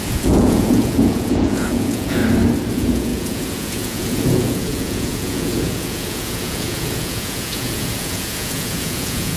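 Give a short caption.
Heavy rain pouring steadily in a severe storm.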